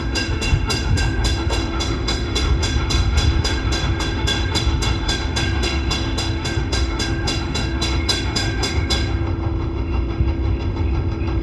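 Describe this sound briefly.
Grade-crossing warning bell ringing in rapid, evenly repeated strikes as Strasburg Rail Road No. 89, a 2-6-0 steam locomotive, approaches.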